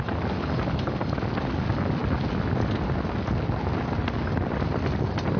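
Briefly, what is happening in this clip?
Heavy wind buffeting a phone microphone held out the window of a car driving fast on a dirt road, with the car's road and engine noise mixed in. It is a loud, steady rumbling rush throughout.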